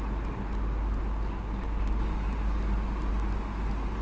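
Steady low background rumble with a faint even hiss above it, unchanging throughout.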